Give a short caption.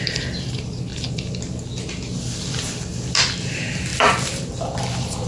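Glass test tubes and a dropper bottle being handled: a small click.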